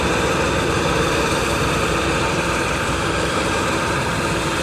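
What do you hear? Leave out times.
Electric 12-volt truck-bed winch running steadily, its motor whining as it pays out cable under power from the hand remote.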